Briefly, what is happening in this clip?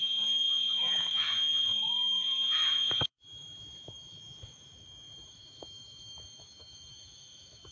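Rain falling on a tarp.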